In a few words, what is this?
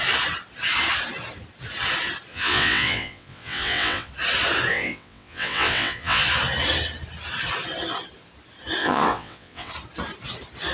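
breathing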